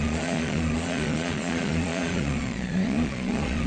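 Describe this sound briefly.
Honda ST1100 Pan European's V4 engine running on its stand.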